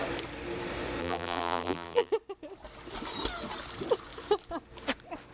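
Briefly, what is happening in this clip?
A dog swimming in a pool, its paddling throwing up a steady splashing of water.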